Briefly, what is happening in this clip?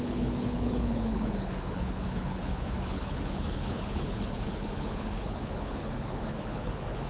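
Steady city road-traffic noise.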